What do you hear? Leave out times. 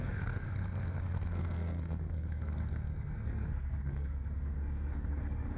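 Stock car's engine running hard at race speed, heard from an onboard camera on the car.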